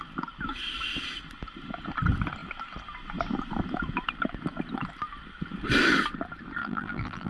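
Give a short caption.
Scuba diver breathing underwater through a regulator.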